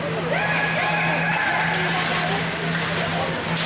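Ice hockey skate blades scraping and squealing on the rink ice, with a thin high squeal starting about half a second in and lasting about a second and a half, over a steady arena hum. A sharp knock sounds near the end.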